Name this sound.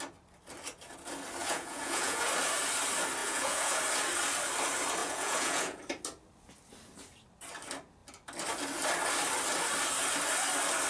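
file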